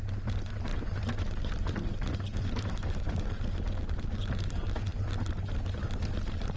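Merida One-Sixty full-suspension mountain bike ridden down a rough enduro trail: a steady low rumble with constant small clacks and rattles.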